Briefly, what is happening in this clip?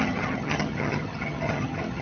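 Volvo tracked excavator's diesel engine running steadily under hydraulic load.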